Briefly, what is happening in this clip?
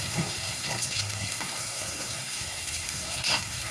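Battered tofu fritters sizzling in hot oil in a wok, with a metal ladle scraping and clinking against the wok as they are turned.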